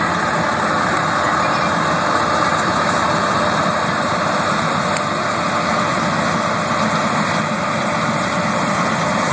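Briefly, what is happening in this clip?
Cat Lexion 580R combine harvester running as it cuts soybeans.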